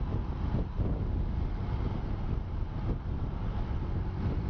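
Small motorcycle being ridden at a steady speed, its engine and road noise giving a continuous low rumble from the rider's seat.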